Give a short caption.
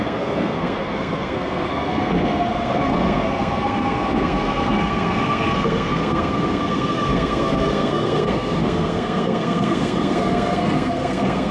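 Electric commuter trains moving through the platform. The motors whine in tones that climb in pitch as a train picks up speed, over wheel rumble and clatter on the rails.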